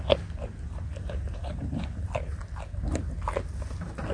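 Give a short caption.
A goat crunching and chewing a piece of raw carrot, with short, irregular crisp crunches.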